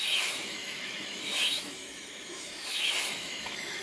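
Home-built model beam engine running slowly on compressed air: a hiss of air from its bobbin-valve tube and cylinder comes regularly, about every second and a half, with each stroke.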